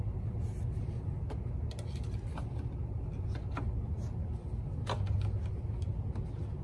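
Light clicks and taps of the dipstick on a Kohler 7000 Series engine being twisted loose and drawn out of its tube to check the oil level, the sharpest about five seconds in, over a steady low rumble.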